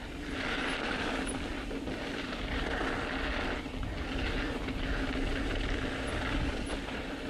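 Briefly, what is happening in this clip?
Mountain bike riding fast down a dirt trail: tyres rolling over packed dirt and loose rock, with the bike knocking and rattling over bumps and wind rumbling on the microphone.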